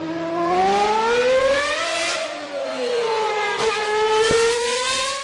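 A car engine revving: its pitch climbs, eases off, then climbs again, with a sharp click about four and a half seconds in. The sound ends abruptly.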